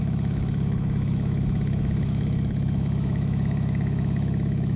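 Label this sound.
aircraft engine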